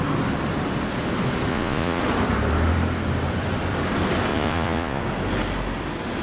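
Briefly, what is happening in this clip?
Road traffic: cars driving past one after another, engine and tyre noise swelling and fading several times.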